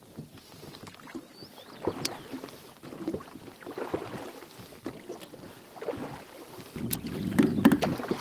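Oars rowing an inflatable boat: the blades dip, swish and splash in the water in uneven strokes, with a few sharp knocks. The water rush grows louder about three quarters of the way through.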